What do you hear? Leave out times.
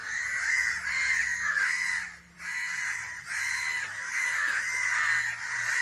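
Several crows cawing without pause, their harsh calls overlapping into a dense racket: the alarm cawing crows raise when one of them is caught, here by a kitten.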